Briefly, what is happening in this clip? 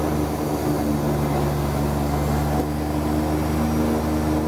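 The turboprop engines of a DHC-6 Twin Otter seaplane, with propellers spinning, running in a steady drone as it taxis on the water after landing. It is heard from inside the cabin.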